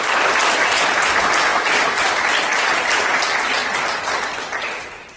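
Audience applauding, dying away near the end, followed by a single sharp knock.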